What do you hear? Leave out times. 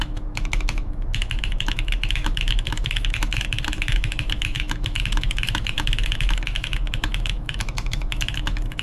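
Continuous fast typing on a Keycult No. 2 TKL mechanical keyboard with lubed Kailh Cream switches, a full aluminium plate and Hammerworks CRP keycaps, with a few brief pauses.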